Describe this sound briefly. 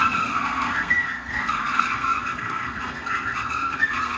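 Wheeled steel rack carrying radiator shutters being pulled out of a powder-coating oven and rolled across a concrete floor.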